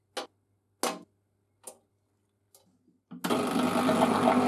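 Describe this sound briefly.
Small metal oiler parts set down one by one on the steel tray of a parts washer: about six separate clanks.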